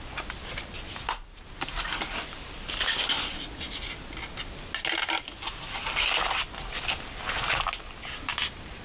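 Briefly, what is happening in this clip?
Eyeshadow palette and makeup brush being handled.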